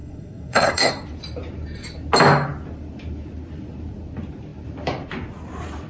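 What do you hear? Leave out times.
Glass clinks and knocks: a glass muddler tapping against glass tumblers and the tumblers being moved and set down on a wooden table. There are about ten sharp, short clinks, some ringing briefly.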